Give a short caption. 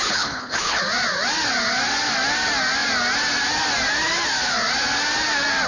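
GEPRC CineLog 35 cinewhoop drone's brushless motors and 3.5-inch ducted propellers buzzing in flight, the pitch swooping up and down constantly with the throttle.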